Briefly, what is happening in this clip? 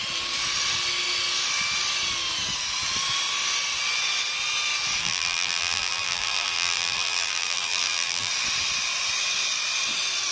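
Power drill spinning a wet 3000-grit 3M Trizact foam sanding disc against a plastic headlight lens.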